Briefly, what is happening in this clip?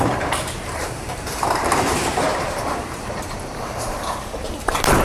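Bowling alley background with scattered small clacks.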